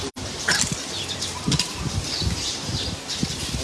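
Small birds chirping in short calls over irregular low thumps and rustling, with a brief gap in the sound just after the start.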